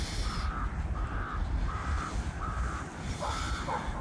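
A crow cawing repeatedly, about six short caws at roughly two a second, over a low steady rumble.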